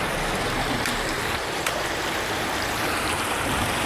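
Steady rush of water flowing through a concrete culvert between two ponds, with two sharp clicks, one about a second in and another just under a second later.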